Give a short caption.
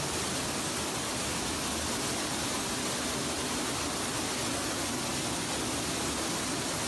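Loud, steady rush of flowing water that does not change.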